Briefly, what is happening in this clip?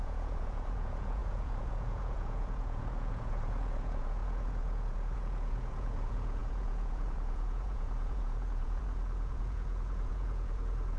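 Single-engine light aircraft's piston engine and propeller running steadily at low power while taxiing, heard from inside the cockpit.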